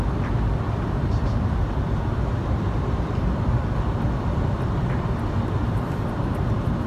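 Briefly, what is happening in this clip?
Steady low rumble of road and engine noise heard inside a moving car's cabin as it drives through a road tunnel.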